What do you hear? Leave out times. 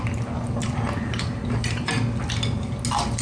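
Close-up eating sounds: chewing and biting of mixed bibimbap.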